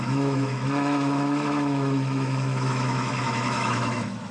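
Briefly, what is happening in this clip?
Novitec N-Largo Ferrari F12's V12 engine running steadily at a low idle, its pitch shifting a few times.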